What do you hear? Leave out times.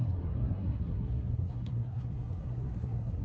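Steady low rumble of a Shinkansen bullet train running at speed, heard from inside the passenger cabin, with a few faint clicks.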